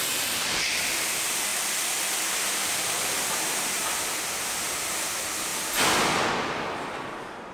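A loud, steady rush of compressed air released through the starting-air system of the B&W 2000 diesel engine during its cold start. It begins abruptly and holds for about six seconds; then a second, louder blast comes and fades away over the last two seconds.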